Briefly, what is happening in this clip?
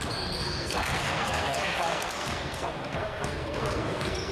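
Indoor basketball game on a hardwood gym court: the ball bouncing, sneakers squeaking in short high chirps, and players calling out, all echoing in the large hall.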